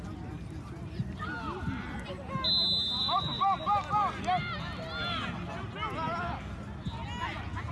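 Distant shouts and calls from players and people along the sideline of an outdoor football field, with a short high steady tone about two and a half seconds in.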